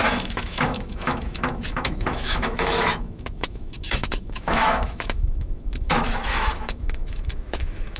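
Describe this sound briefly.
Wood fire crackling and popping in a metal pop-up fire pit.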